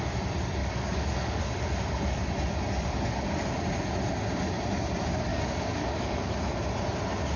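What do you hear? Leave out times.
Cars of a long mixed freight train rolling past: tank cars, boxcars and gondolas, their steel wheels making a steady, loud running noise on the rails.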